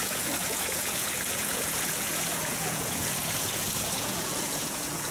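Water running and trickling steadily, a continuous splashing hiss.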